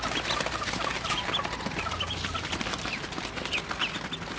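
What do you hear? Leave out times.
A brood of Muscovy ducklings peeping, many short high peeps overlapping irregularly, with light clicks and scuffling from the chicks moving over the litter.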